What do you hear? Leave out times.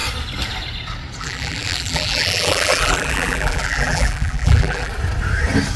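Team Associated RC10 electric buggy running laps on a dirt track: the motor and six-gear transmission whine through its aluminium chassis, swelling and fading as it accelerates and passes, over the hiss of the tyres on dirt. A few sharp knocks from landings and hits come through along the way.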